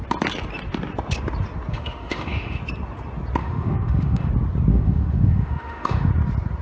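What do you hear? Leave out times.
Tennis ball being served and rallied.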